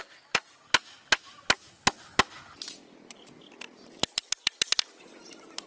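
A metal-headed hammer striking a bamboo pole at a frame joint, eight even blows a little under three a second. After a cut, quicker runs of sharp taps follow.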